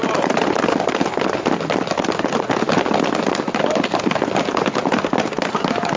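Dense, irregular crackling made of many small, rapid pops, from burning fire-show props.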